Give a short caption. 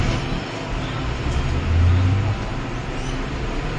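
MTR M-Train electric multiple unit running slowly past a platform, heard from inside the car.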